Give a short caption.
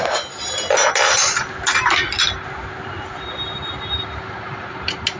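Metal hand tools clinking and clicking against bicycle parts while bolts at the rear of the frame are fitted.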